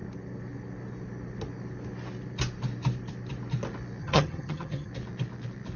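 Light clicks and taps of metal tweezers and a soldering iron being set down on a cutting mat, about a dozen in the second half, the loudest a sharp tap about four seconds in, over a steady low hum.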